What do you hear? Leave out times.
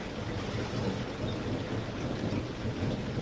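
Steady rain hitting a window pane.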